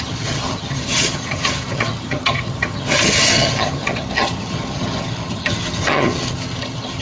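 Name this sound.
gearbox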